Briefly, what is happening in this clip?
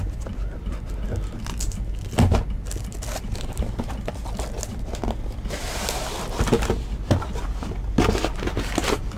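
Trading cards being handled and set down, with scattered light clicks and taps.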